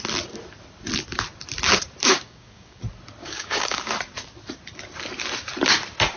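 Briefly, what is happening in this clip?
Cardboard and plastic packaging of a Beats Studio Wireless headphone box being handled and opened by hand: a series of irregular scrapes, rustles and tearing sounds.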